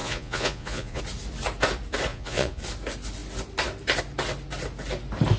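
A deck of tarot cards being shuffled by hand: a quick, irregular run of soft card clicks and flicks, over a faint low hum.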